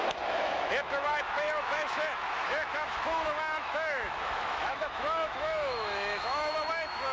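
Stadium crowd noise from an archival baseball broadcast: a steady roar of a large crowd with many voices shouting and yelling over it, and a thin high steady tone near the end.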